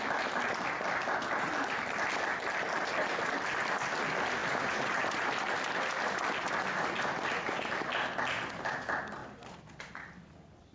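Audience applauding, a dense patter of many hands clapping that thins out and dies away about ten seconds in.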